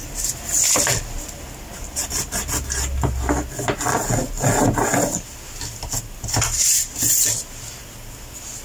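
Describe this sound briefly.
Tissue and fingers rubbing and scraping over a smartphone's bare mid-frame, cleaning off adhesive residue left by the old screen.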